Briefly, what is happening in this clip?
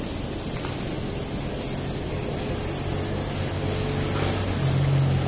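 Crickets chirring in one steady, high-pitched drone.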